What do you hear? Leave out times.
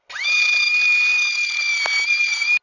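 Rotary tool on a flexible shaft with a sanding drum, sanding a wooden push block handle.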